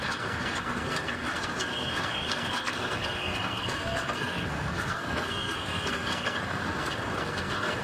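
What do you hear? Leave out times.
Tractor running as it rolls slowly, a steady engine noise under continuous mechanical rattling and clatter.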